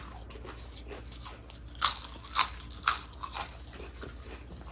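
Crisp papad being bitten and chewed close to the microphone: small crackles at first, then a handful of sharp crunches about half a second apart from about one and a half seconds in.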